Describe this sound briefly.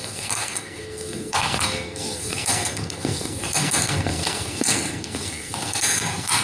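A hand working a crumbly mung dal flour, sugar and ghee mixture in a stainless steel bowl: irregular scraping and rustling of the crumbs against the steel, with frequent sharp clicks of metal on the bowl.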